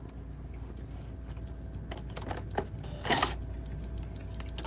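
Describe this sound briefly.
Scattered clicks and knocks as a disc is loaded into the tray of an LG slim portable DVD writer.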